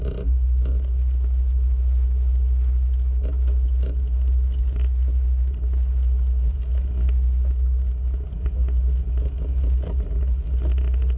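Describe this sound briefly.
Wind buffeting the microphone on a sailboat under way: a loud, steady low rumble with uneven gusty dips and a few faint scrapes and ticks.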